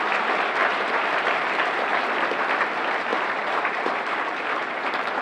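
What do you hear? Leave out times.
Audience applauding.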